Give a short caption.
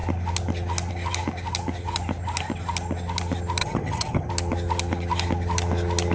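Jump rope being skipped on asphalt pavement.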